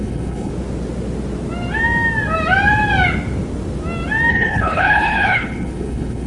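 A cat meowing faintly: four meows in two pairs, the pairs about two seconds apart.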